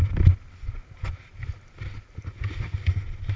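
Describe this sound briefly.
A paraglider landing on grass.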